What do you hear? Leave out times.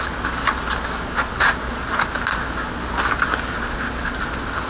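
Cardstock strips sliding and scraping against a die-cut paper base as they are woven over and under its slots, with light paper rustles and a few sharper clicks.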